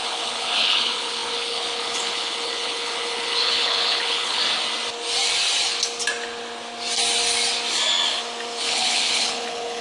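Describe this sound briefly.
Brother BV7-870 robot loading system on a Speedio CNC machine in operation.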